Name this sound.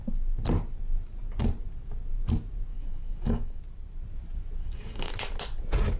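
slime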